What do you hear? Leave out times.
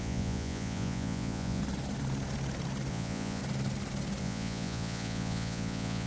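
Airbus AS350-type single-turbine helicopter running on the ground, its turbine and rotors making a steady, loud drone over a rushing hiss.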